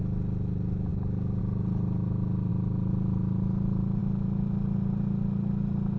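Kawasaki Vulcan S's 649 cc parallel-twin engine running steadily at an even cruising speed as the motorcycle is ridden along a gravel road.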